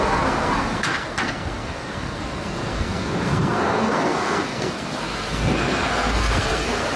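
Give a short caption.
Busy street traffic noise: a steady wash of passing cars and other vehicles.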